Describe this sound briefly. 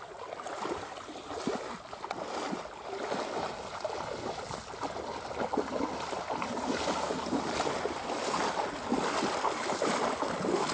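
Shallow seawater splashing and sloshing around wading legs, with small waves lapping.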